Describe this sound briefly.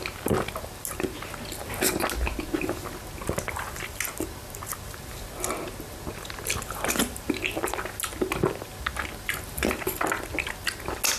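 A person chewing and biting goat meat, fufu and efo riro vegetable soup.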